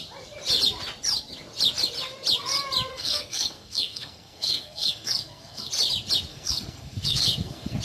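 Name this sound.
birds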